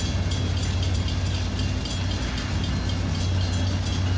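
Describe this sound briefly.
CSX freight train's diesel locomotives approaching at a crawl: a steady low engine drone that grows louder as they near.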